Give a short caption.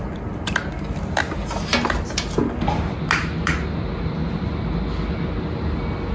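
Sharp plastic clicks and knocks of an OBD diagnostic cable and its connectors being handled and plugged in, over a steady low hum.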